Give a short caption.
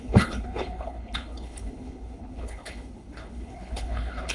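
Eating sounds: a man chewing a mouthful, with scattered clicks and clinks against a metal serving tray and a spoon.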